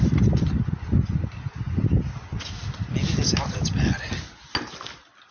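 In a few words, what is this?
handling noise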